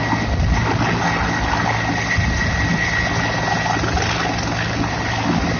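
Helicopter running on the ground with its main rotor turning: a steady turbine whine over a low, even rotor-and-engine noise.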